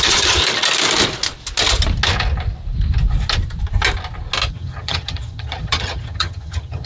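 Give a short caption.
Thin bamboo strips clicking and rustling as they are woven through a bamboo basket, an irregular stream of sharp ticks.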